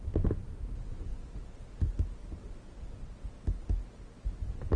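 Computer mouse clicking: about six short clicks, some in quick pairs about a fifth of a second apart, the loudest near the start and near the end.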